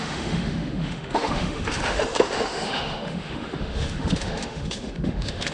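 Wind on the microphone and choppy water against an aluminium fishing boat, with a series of sharp clicks and knocks in the second half.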